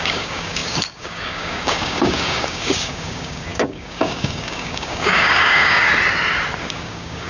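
Scattered sharp knocks and clicks of gear and handling against an aluminum jon boat, then a rushing noise lasting about a second and a half near the end.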